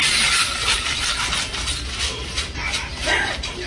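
Suitcase being handled: a rasping rustle, loudest in the first second, then rapid ratcheting clicks and rustling.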